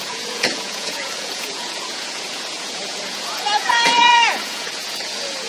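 Steady hiss of rain over a soccer pitch, with a sharp knock just under half a second in. About three and a half seconds in, a loud, high-pitched shout is held for about half a second and falls away at the end.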